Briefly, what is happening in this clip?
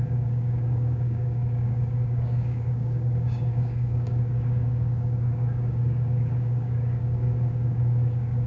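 Steady low mechanical hum with a thin higher tone above it, unchanging throughout.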